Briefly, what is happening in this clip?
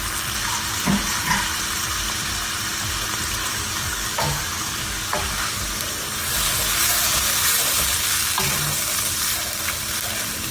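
Chicken pieces and yogurt sizzling gently in a nonstick frying pan on very low heat.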